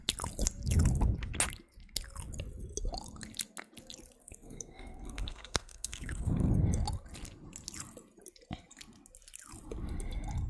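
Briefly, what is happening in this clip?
ASMR mouth sounds made right against a microphone: lip and tongue clicks, smacks and pops in irregular clusters.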